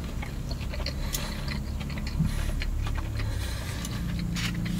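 A person chewing a mouthful of food, with faint small clicks of metal cutlery, over a steady low hum.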